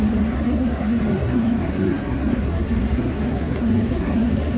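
Boat's diesel engine running steadily at close range, a low drone with a pulsing hum, over water rushing along a ship's hull.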